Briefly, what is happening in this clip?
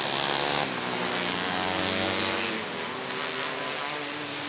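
Several winged outlaw karts racing on a dirt oval, their engines rising and falling in pitch as they rev on and off through the turns.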